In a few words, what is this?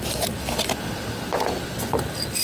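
taps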